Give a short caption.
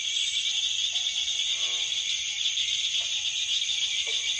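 A steady insect chorus.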